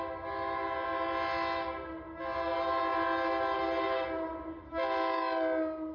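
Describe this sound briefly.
Metra commuter train's multi-tone air horn sounding a string of long blasts.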